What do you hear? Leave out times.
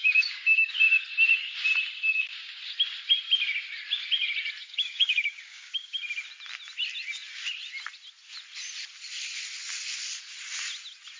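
Several songbirds singing and calling together, faint.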